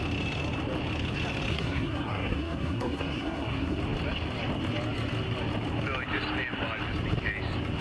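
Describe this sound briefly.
A party boat's engine running steadily while the anchor line is hauled in at the bow winch.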